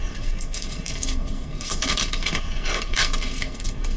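A few irregular light clicks and taps over a low room hum, the sharpest about two seconds in and again near the end.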